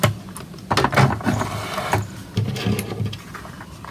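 Scattered light clicks and rustles of a stitched paper-and-fabric card being handled and drawn away from a sewing machine, its threads pulled out after it.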